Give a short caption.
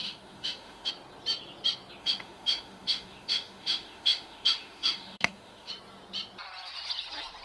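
Black-winged stilt calling.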